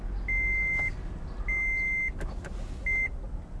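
Toyota Prius's in-cabin warning chime beeping: a single high tone, each beep a little over half a second long, repeating about once every 1.2 seconds, the last beep cut short near the end.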